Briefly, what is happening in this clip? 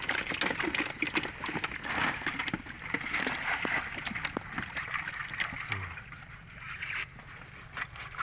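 A bamboo fish trap being shaken and handled over a wire-mesh keep net: many scattered clicks and rattles, with water dripping and trickling.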